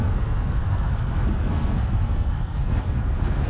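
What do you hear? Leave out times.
Wind buffeting the microphone during a bike ride: a steady deep rumble.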